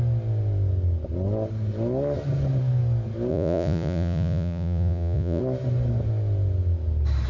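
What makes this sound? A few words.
car engine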